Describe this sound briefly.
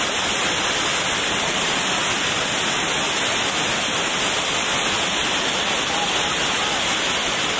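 Waterfall cascading over rock: a loud, steady rush of falling water.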